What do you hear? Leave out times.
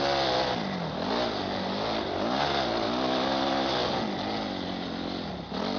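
Kawasaki four-stroke motocross bike engine, heard from the rider's helmet camera, revving up and dropping back over and over as the bike is ridden hard through loose, deep sand. The bike is worked on heavy throttle just to keep moving on the sand.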